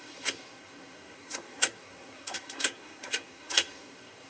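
Sharp, irregular clicks, about a dozen, from an early black-and-white tube TV's channel selector being turned between channels. The loudest come about one and a half and three and a half seconds in.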